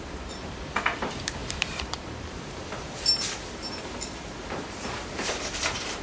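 Hushed room with faint scattered clicks and light knocks: the small handling and movement noises of someone collecting an item from a table and going to a seat.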